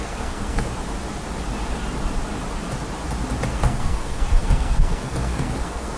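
Computer keyboard being typed on: a few faint, scattered keystroke clicks over a low hum.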